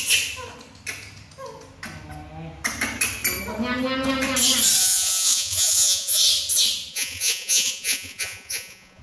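Baby macaques sucking at milk bottles, making a quick run of wet smacking clicks that is densest past the middle. A brief voiced hum rises and falls just before the thickest clicks.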